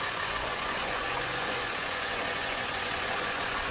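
Dodge Ram 2500 diesel pickup's Cummins inline-six turbodiesel running steadily at low speed.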